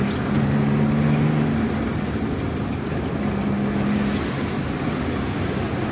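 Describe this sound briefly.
Car engine and tyre noise heard from inside the cabin on a winding descent. The engine pitch rises and falls in short spurts through the bends.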